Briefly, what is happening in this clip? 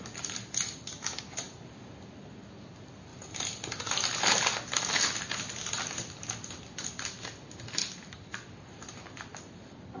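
Crinkling and light clicking as gloved hands handle baking paper and press chocolate bars into place on a cake in a loaf pan, in two bouts.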